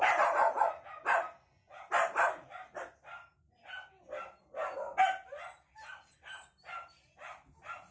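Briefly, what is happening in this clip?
Newborn kittens mewing.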